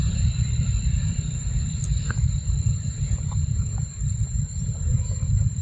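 Macaque chewing soft, ripe fruit right by the microphone, a low wet munching, over a steady high insect drone; a few small clicks come through.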